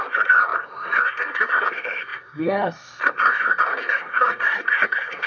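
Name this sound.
weather radio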